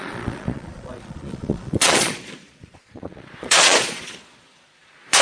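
Type-56 assault rifle (a Chinese AK-47 pattern in 7.62×39 mm) fired as three single shots, about one and a half seconds apart. Each shot is a sharp crack with a short echo trailing off.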